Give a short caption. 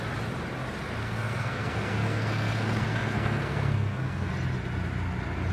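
Diesel engine of a heavy earthmoving machine running steadily under load, with a low drone that rises and falls a little.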